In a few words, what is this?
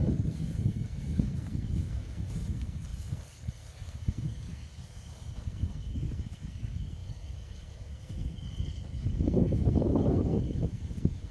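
wind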